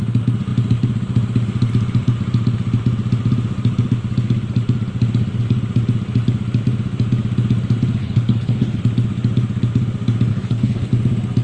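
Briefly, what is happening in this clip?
Motorcycle engine running steadily, heard from the pillion seat.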